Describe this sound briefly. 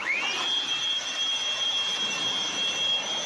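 Battery-powered handheld cleaning machine's electric motor clearing dirt from a car's floor.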